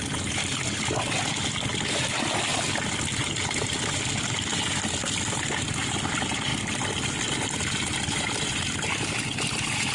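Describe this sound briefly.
Muddy water trickling and pouring steadily through a narrow mud channel into a woven bamboo basket, carrying small fish with it.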